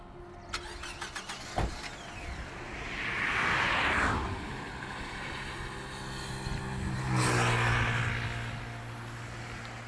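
A minivan door shutting with a sharp thud about one and a half seconds in. Then two road vehicles pass close by, each rising and fading away, one around three and a half seconds in and one around seven and a half seconds in; the second leaves a steady low engine hum.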